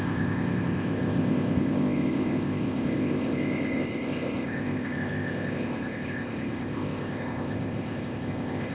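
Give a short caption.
ATV engine running steadily under way on a trail.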